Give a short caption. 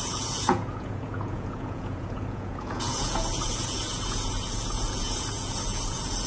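Liquid circulated by a small pump trickling into a glass jar standing in an ultrasonic cleaner bath.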